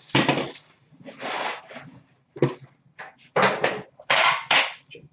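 Trading card packaging being handled: a metal card tin is opened and set down on a glass counter and card packs are picked out, giving a string of irregular crinkles, clacks and knocks, the loudest about a second in and again near the end.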